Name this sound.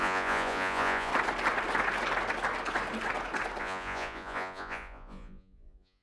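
applause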